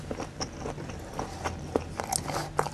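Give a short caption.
Close-miked eating: chewing with many crisp, crunchy bites as a person eats pickled radish cubes, pizza and spicy sauced boneless chicken.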